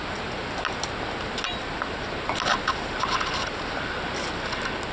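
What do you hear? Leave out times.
A string of sharp clicks over a faint steady hiss.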